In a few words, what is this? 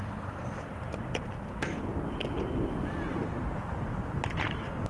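softball mitt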